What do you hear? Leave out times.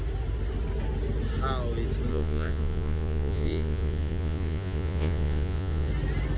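Motor yacht's engine running steadily in a low drone while underway, with water and wind noise. A few brief voices come through in the background.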